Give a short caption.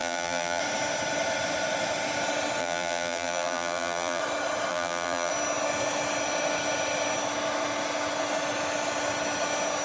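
Embossing heat tool running steadily: a rush of hot air with a few constant whining tones, melting embossing powder on stamped cardstock.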